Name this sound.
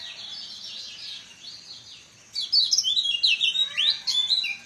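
white-eye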